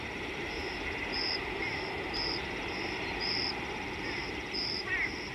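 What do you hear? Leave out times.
Bush ambience.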